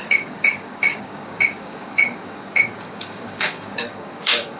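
About six light, unevenly spaced ticks, each with a short high ping, followed near the end by two loud hand claps.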